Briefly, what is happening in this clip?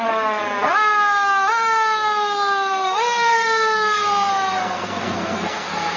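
Fire truck siren sounding as the truck approaches and passes. It rises.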